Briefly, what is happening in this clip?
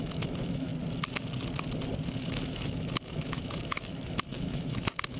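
Steady wind and road rush on the microphone of an action camera riding on a moving road bicycle, with scattered sharp knocks from bumps in the road.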